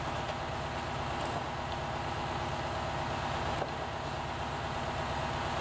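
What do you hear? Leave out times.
Truck crane's diesel engine running steadily under the operator's control.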